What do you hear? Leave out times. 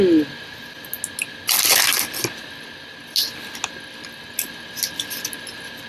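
Close-up eating sounds.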